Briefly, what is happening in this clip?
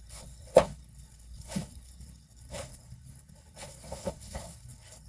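Split bamboo slats and poles knocking and clattering irregularly as they are handled and fitted into a bamboo frame, with a few sharper knocks. Insects call steadily in the background.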